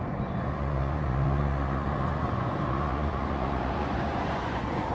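Steady low engine hum and road noise, with the rushing sound of an approaching train swelling near the end.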